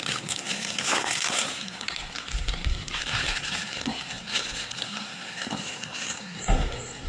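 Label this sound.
dry grass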